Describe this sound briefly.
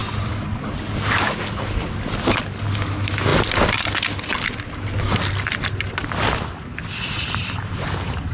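Light splashing and sloshing of water as a hooked brown trout is played in on a fly rod, with scattered knocks and rustles of gear handling.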